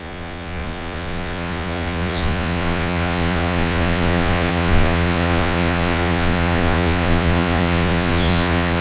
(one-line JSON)
{"title": "Vallée des Traouiero, Trégastel, France - Small river in the forest [Valley Traouïero]", "date": "2019-04-22 17:35:00", "description": "Après-midi. Le long de la Vallée des Traouïero, la cascade d'un ruisseau, des oiseaux.\nAfternoon. Along the Valley Traouïero, the waterfall of a stream, birds.\nApril 2019.", "latitude": "48.82", "longitude": "-3.49", "altitude": "20", "timezone": "Europe/Paris"}